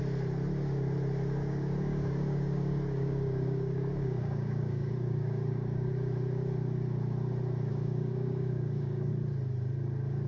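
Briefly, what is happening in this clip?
Off-road vehicle engine running loud and steady as it drives along a dirt trail.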